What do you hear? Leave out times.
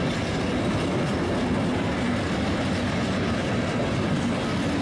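Container freight train's wagons rolling past close by, a steady loud rumble and clatter of wheels on the rails.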